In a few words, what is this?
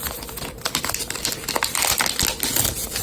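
card pack wrapper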